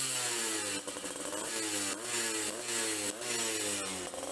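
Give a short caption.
Yamaha V80's two-stroke single-cylinder engine revved over and over through an aftermarket racing muffler, the throttle blipped in quick succession.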